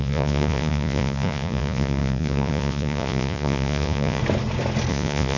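Car engine running with a steady low drone and a constant hiss of road noise, heard from inside the cabin while driving.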